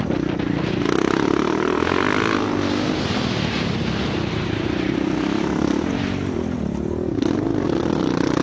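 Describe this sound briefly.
Off-road dirt bike engine running under load on a trail ride, its pitch rising and falling over and over as the throttle is worked, with scraping noise over it.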